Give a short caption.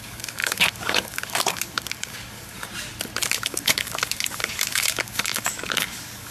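Clear plastic bag crinkling as a hand handles it around a diesel pump head rotor.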